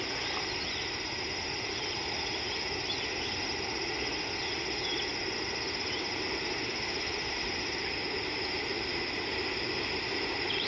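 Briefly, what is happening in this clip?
Steady outdoor ambience: a constant low rushing noise under a continuous high, even drone like insects, with a few faint short bird chirps scattered through.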